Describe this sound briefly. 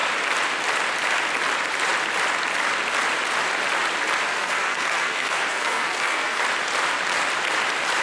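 A large concert-hall audience applauding steadily, dense even clapping at one level.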